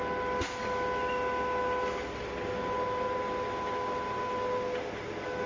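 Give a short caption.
Automatic piston bottle-filling line running: steady machine hum with scattered clicks and a couple of short hisses.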